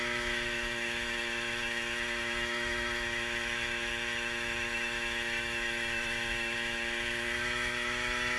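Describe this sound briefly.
Small two-stroke engine of a 1970s Fantic TI sports moped running under way.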